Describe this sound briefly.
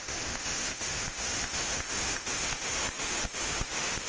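3000 W fiber laser cutting machine cutting thin steel sheet: a steady hiss of assist gas from the cutting head, broken by frequent sharp ticks as it cuts one short slot after another, over a steady hum.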